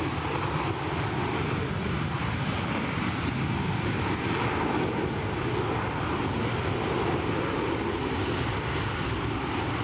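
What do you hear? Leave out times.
Jet airliner engines at takeoff thrust, a loud steady rumble.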